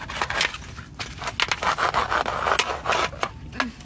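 Large knife scraping and cutting a fish on a corrugated metal sheet, with irregular sharp clicks and taps of the blade against the metal and a rough scraping stretch in the middle.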